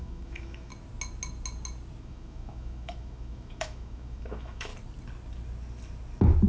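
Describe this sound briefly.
Light clinking taps on a small hard object, each with a brief ring.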